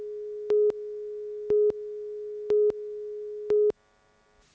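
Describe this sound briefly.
Broadcast videotape countdown leader.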